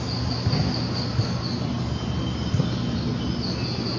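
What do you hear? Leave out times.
Crickets chirping in short high trills, with pauses between, over a steady low hum.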